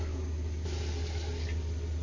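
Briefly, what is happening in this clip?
A wooden spoon stirring potato chunks and peas through a wet chicken masala in a clay handi, with a few light knocks of the spoon, over a steady low hum.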